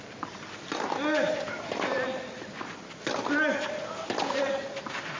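Tennis rally: five racket strikes on the ball about a second apart, alternating between the two players, each strike with a short grunt from the player hitting.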